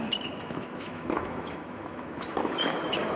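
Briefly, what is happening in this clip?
Tennis rally on an indoor hard court.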